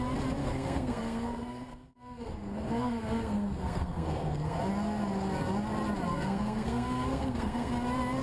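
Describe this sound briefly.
Renault Clio R3 Maxi rally car's 2.0-litre four-cylinder engine heard from inside the cabin at full stage pace, revs rising and falling continuously.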